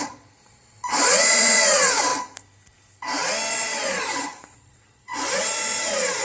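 540-size electric motors of a 3D-printed RC tank driving PLA gears, run up and back down in short bursts: one run dies away at the start, then three more follow, each about a second and a half long. In each burst the whine rises in pitch and falls back, with a high hiss over it.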